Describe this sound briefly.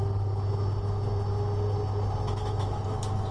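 A locomotive running, heard from inside its cab: a steady low hum under several whining tones that rise slowly in pitch, with a few faint clicks.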